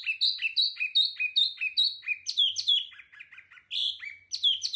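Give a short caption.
Caged wambi mini songbird singing loud, clear phrases of rapid, repeated chirped notes.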